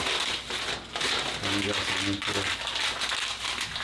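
Packaging crinkling and rustling in hands as a parcel is unwrapped, in irregular crackly bursts, with a few words of speech partway through.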